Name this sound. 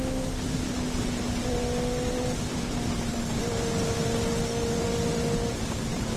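motorcycle engine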